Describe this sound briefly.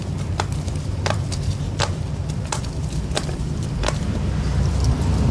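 A dog scraping at loose soil while burying a toy.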